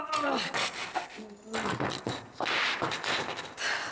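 A woman's dismayed "oh", falling in pitch, followed by a low vocal groan and several short, breathy exasperated huffs.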